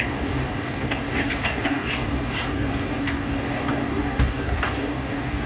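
A steady low hum with scattered light clicks and taps through it, one sharper knock about four seconds in.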